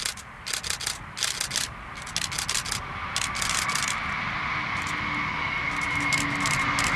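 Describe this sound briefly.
Amtrak high-speed electric trainset passing at speed: a rushing noise with a high whine that builds to a peak, drops off suddenly.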